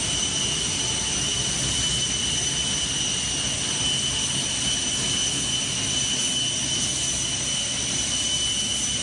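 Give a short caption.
Boeing 747-400's jet turbines running: a loud, steady whine of two high piercing tones over a rushing roar.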